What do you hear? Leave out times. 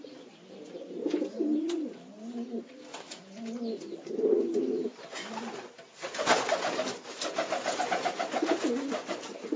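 Domestic pigeons cooing, many calls overlapping one another.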